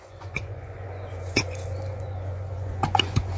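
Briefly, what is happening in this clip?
Pickaxe and shovel digging into soil.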